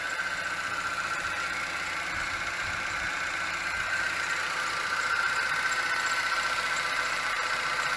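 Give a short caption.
Ford Streetka's 1.6 four-cylinder petrol engine idling steadily under the open bonnet, with a steady high-pitched whine over the engine note.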